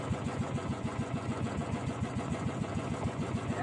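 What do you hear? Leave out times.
A small boat engine running steadily.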